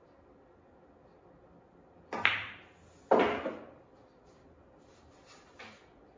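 Pool balls clacking: the OB cue strikes the cue ball, and about a second later a second sharp clack with a longer ring follows as the balls meet and the object ball goes in. Two faint knocks follow near the end as the balls roll on.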